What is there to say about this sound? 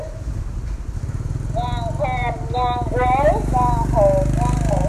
Speech > Solo speech
Man sell food say 'Rau thơm, rau rỗ, rau thương, ... cô bác ơi'. Record use iPhone 7 Plus smart phone 2025.11.21 07:35